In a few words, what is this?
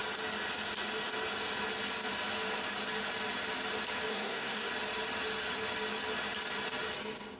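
water tap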